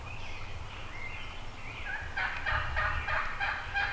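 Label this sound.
wild turkey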